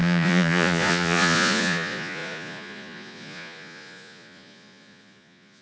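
Snowmobile engine revving hard as the sled pulls away through deep powder, its pitch rising and falling with the throttle, then fading steadily as it gets farther off.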